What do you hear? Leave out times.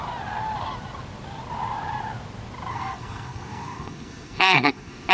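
Geese honking in the distance.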